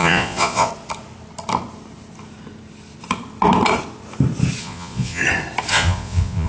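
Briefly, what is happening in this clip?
Steel needle-nose pliers clicking and scraping against a broken metal screw in a wall box while someone tries to grip it and work it out. Irregular small ticks.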